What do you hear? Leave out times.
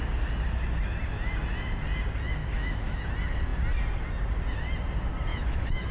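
Birds calling.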